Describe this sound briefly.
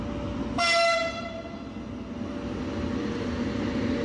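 E652 electric locomotive hauling a container freight train through the station.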